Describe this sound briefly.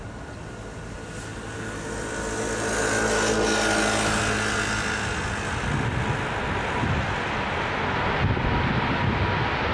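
Airbus A380's jet engines whining and running as the airliner rolls out on the runway just after touchdown.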